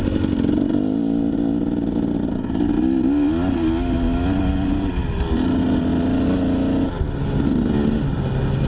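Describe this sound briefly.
KTM EXC 300 two-stroke single-cylinder dirt bike engine under load while ridden, its pitch rising and falling over and over as the throttle is opened and closed.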